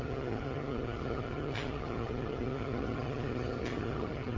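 Steady low drone of a passenger ship's engines heard in its galley, with a metal spatula scraping the wok twice, about two seconds and four seconds in.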